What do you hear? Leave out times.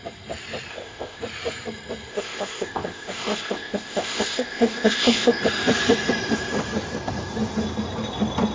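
Narrow-gauge steam train approaching and passing close by.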